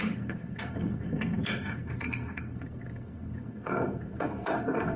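Light clinks and taps of a mechanical seal seat being pushed out of a gear pump's bracket with a plastic rod and handled on the workbench. A few clicks in the first two seconds, a short pause, then another group near the end.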